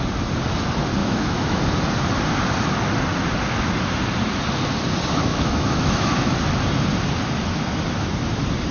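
Ocean waves breaking close by and foaming up a sandy beach: a steady rushing surf that swells through the middle, with a wave crashing about five and a half seconds in.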